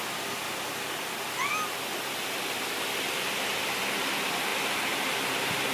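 A cat's single brief, faint rising meow about two seconds in, over steady room hiss.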